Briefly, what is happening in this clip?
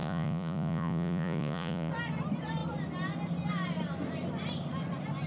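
Bus engine droning steadily in the cabin, a low hum under the chatter of children talking around it.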